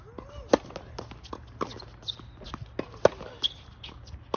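Tennis rally on a hard court: sharp pops of a racket striking the ball, the two loudest under a second in and about three seconds in, with fainter knocks of ball bounces and more distant hits between.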